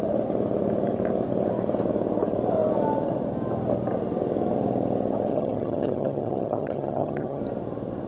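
A vehicle engine running steadily, with a few light clicks and rattles over it.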